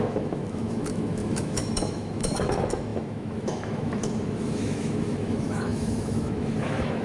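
Metal balloon whisk beating thick pastry cream in a glass bowl, its wires clinking and knocking against the glass in irregular strokes, over a steady low hum.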